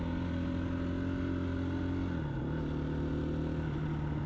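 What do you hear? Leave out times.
Motorcycle engine running under way, its note mostly steady.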